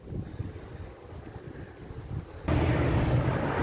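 Wind noise on a handheld phone's microphone outdoors. About two and a half seconds in it jumps abruptly to a louder, steady rush of wind and road traffic.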